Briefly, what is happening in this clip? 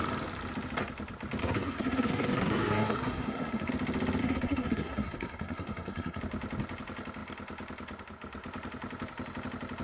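Honda XL250's single-cylinder four-stroke engine running and revving on its first run after a timing-chain replacement.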